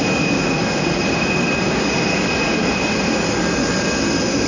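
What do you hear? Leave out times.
Steady whine of a jet airliner's turbine on the apron: a few fixed high tones over a continuous rush.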